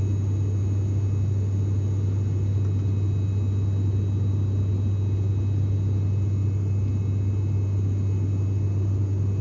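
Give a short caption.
ATR 72-600's Pratt & Whitney PW127M turboprop engines and propellers heard inside the cabin: a steady, deep drone as the aircraft climbs out after takeoff.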